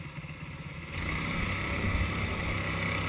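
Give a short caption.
Racing kart engine heard onboard, fading in and running steadily at low speed.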